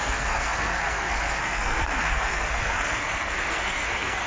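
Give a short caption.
A small brook rushing steadily under a footbridge.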